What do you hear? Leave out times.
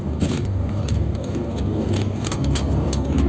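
Plastic-wrapped bar soaps crinkling and rustling as they are handled and packed into a plastic organizer tray, with frequent small clicks and knocks of the bars against each other and the tray.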